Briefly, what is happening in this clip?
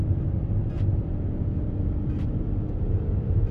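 Citroën Berlingo van's 1.2 PureTech three-cylinder turbo petrol engine running under load in third gear during a full-power test pull, heard inside the cab over road and tyre rumble.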